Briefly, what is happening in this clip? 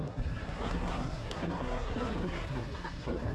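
Wind on the microphone and water lapping against the hull of a drifting boat, with a few faint knocks.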